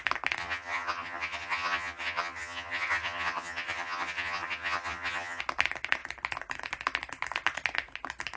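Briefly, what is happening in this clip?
Fast, continuous typing on an MCHOSE GX87 aluminium tenkeyless mechanical keyboard fitted with 80Retros x HMX Game 1989 switches: a dense, even stream of key clacks.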